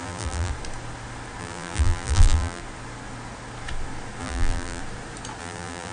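Computer keyboard keys typed in a few short, scattered runs, over a steady low hum.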